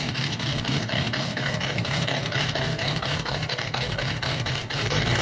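Chevrolet Corvette C3's V8 engine at idle, a steady pulsing run as the car rolls slowly by, growing louder near the end as it comes closest; a magnificent idle.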